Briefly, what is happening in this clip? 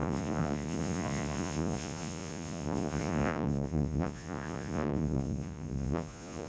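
Dog sled moving along a packed snow trail.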